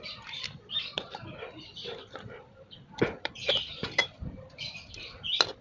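Pliers clicking and scraping against a washing-machine motor's metal end cover while the bushing holder is crimped tight, a string of short sharp clicks with high scratchy squeaks between them.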